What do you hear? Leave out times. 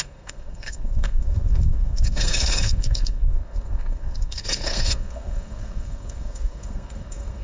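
Small metal parts being worked by hand: two short scraping strokes.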